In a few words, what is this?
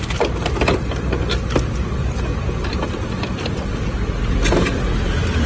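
printer handling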